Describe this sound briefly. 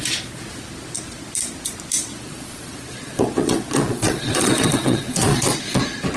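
Screwdriver and small screws clicking and scraping against the metal case of a Gateway desktop computer as the side-cover screws are fitted and turned in.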